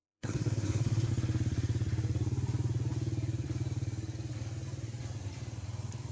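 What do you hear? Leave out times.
Motorcycle engine running steadily in a low, even drone.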